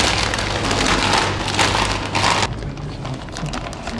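Plastic piping bag crinkling as it is opened out and handled. The crinkling is loud for about the first two and a half seconds, then drops to quieter rustling with a few small clicks.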